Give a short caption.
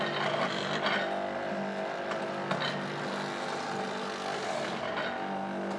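Electric juice machine running, its motor giving a steady hum, with a few brief clicks and knocks.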